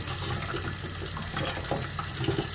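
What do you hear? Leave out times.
A thin stream of purified water trickling and splashing into a part-filled plastic water bottle from a reverse osmosis purifier's outlet tube, in small irregular splashes. Under it runs the steady low hum of the purifier running.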